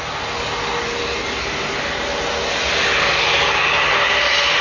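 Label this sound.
jet engine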